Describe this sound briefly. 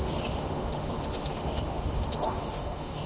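European goldfinches twittering: a quick, irregular run of short, high chirps and trills over a steady low background rumble.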